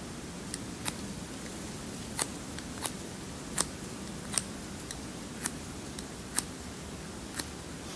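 A ferro rod struck with a scraper over a tinder bundle to throw sparks for a fire: a dozen or so short, sharp scrapes at irregular intervals of about half a second to a second.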